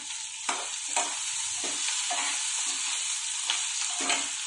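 Potatoes and onions frying in oil in a nonstick kadai, with a steady sizzle. A spatula stirs and scrapes through them, making irregular scrapes and light knocks against the pan.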